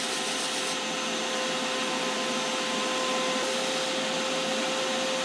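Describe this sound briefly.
Belt grinder running with a steady whine over the rush of its belt, sanding a knife's cross-cut micarta handle scales to shape.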